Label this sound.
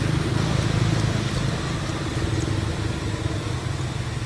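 vehicle engine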